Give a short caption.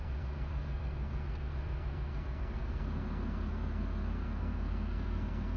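Towboat's engine running steadily under load while towing a large cabin cruiser.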